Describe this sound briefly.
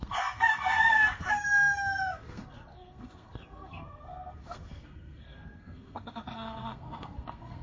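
Roosters crowing.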